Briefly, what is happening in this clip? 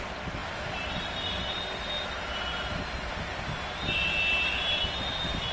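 Steady background rumble and hiss.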